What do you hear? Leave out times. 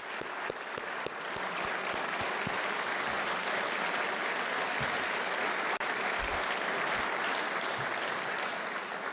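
Audience applauding.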